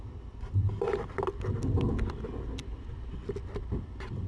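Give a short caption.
Handling noise from a handheld camera being moved about: rustles, soft clicks and low thumps.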